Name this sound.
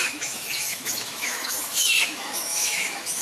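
monkey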